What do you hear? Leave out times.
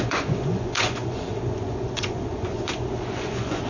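Sharp clicks and taps of small parts being handled on a workbench: test probes and wires set down, wire connectors worked.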